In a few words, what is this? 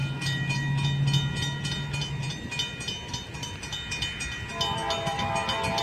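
train horn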